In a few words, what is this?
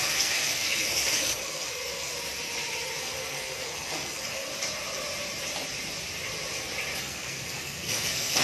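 frying food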